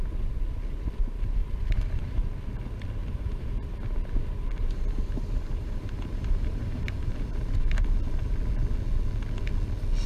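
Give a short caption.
Wind buffeting the microphone of a camera on a moving bicycle: a low rumble that swells and falls in gusts.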